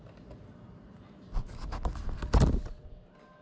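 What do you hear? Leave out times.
Small indoor FPV quadcopter: light handling clicks and taps.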